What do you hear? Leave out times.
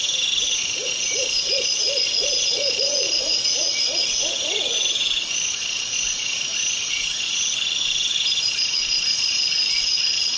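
An owl hooting.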